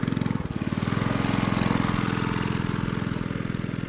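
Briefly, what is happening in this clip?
Single-cylinder 196cc Honda-clone engine of a mini bike running as the bike is ridden.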